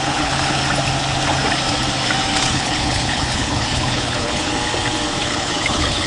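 A small motor on the fishing boat humming steadily, several even tones held over a wash of noise.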